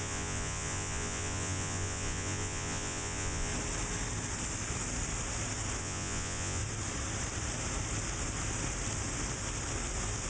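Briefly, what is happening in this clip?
Butler Newall universal CNC strut grinder at work, its grinding wheel running under a flood of coolant: a steady splashing hiss over a low machine hum.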